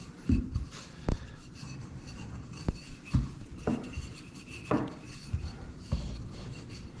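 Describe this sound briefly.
A wooden rolling pin rolling out pizza dough on a stone benchtop, with about a dozen sharp knocks at uneven intervals as the pin bumps against and is set down on the stone.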